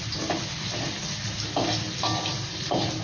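Shallots and garlic sizzling in oil in a steel wok, while a metal spatula stirs them, scraping and knocking against the wok about five times.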